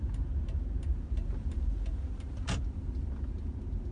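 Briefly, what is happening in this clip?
Cabin sound of an automatic car driving slowly: a steady low road-and-engine rumble.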